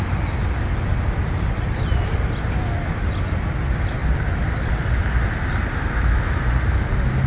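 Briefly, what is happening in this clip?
Low diesel rumble of approaching locomotives.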